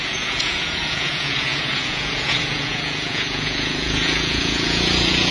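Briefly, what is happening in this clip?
Vehicle engines running past on a wet road over a steady hiss.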